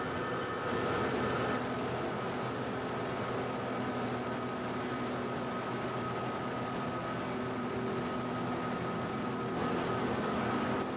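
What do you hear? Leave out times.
Plastic film washing-line machinery running steadily: an even mechanical hum carrying several steady tones.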